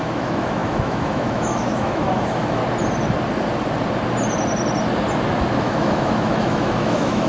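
Class 170 Turbostar diesel multiple unit running slowly into the platform on its underfloor diesel engines: a steady low rumble that grows a little louder as it nears. A bird sings short high trills several times over it.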